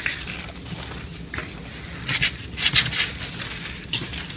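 Tissue paper rustling and crinkling in several short bursts as a sheet is unfolded and spread out by hand.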